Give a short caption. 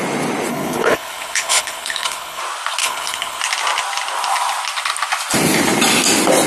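Screwdriver unscrewing screws from a kid's electric scooter's plastic cover, with scattered light clicks and taps of tool, screws and plastic.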